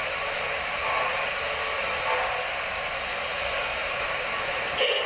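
O-scale model steam locomotive's sound system giving off a steady steam hiss while the engine stands. Near the end, rhythmic chuffing starts, about three beats a second, as the locomotive begins to move.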